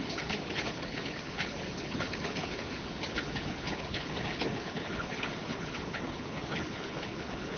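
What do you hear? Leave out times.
Heavy hail and rain pelting parked cars and pavement: a loud steady roar of precipitation, full of dense sharp clicks of hailstones striking.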